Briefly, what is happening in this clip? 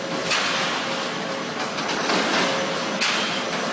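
Concrete mixer pump running at a steady pitch.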